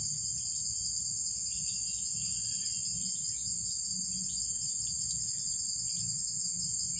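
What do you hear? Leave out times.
Steady, high-pitched insect chorus droning without a break, with faint scattered bird chirps.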